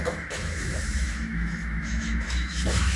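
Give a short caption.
Heavy paper pages of a coloring book being turned by hand: short papery rustles and flaps.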